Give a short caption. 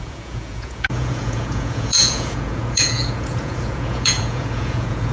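Metal spoon clinking against a small bowl: five sharp, ringing clinks at uneven intervals.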